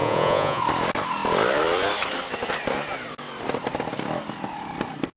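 Trials motorcycle engine revving up and down in short blips over rough ground, with a brief gap in the sound near the end.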